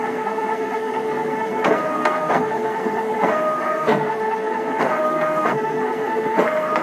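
Stepper motors of a DIY CNC machine working as a pen plotter, whining in steady tones. The pitch jumps to a new note with a short click each time the pen changes direction on a zigzag line, roughly every half second to second and a half.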